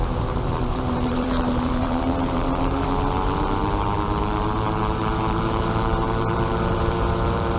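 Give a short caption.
Gyrocopter engine and propeller during the takeoff roll.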